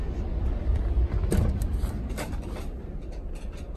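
Low rumble of a handheld phone camera being carried, with two short knocks about a second and a half and two and a half seconds in as a pair of swinging double doors is pushed open.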